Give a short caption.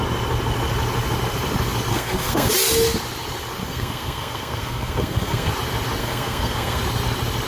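Diesel engines running steadily while a dump trailer tips silage onto a pile.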